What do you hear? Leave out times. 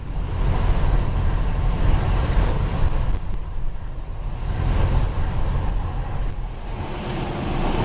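X305 diesel railcar running along the track, heard from inside the driver's cab: a continuous low engine and running rumble.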